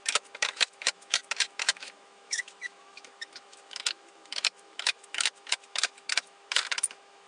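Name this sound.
items on shelf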